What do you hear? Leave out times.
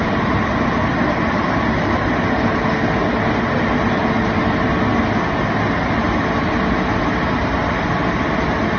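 King Hsing blown film extrusion line running and winding plastic film onto a roll: a steady, unchanging machine hum and hiss with a few faint steady whining tones.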